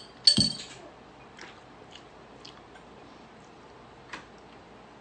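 A glass condiment jar clinks twice in quick succession, the second time with a thump as it is set down on a wooden table; then a few faint small clicks and chewing sounds of eating.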